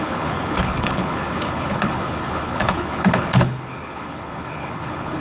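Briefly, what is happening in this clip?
Laptop keyboard keys being tapped.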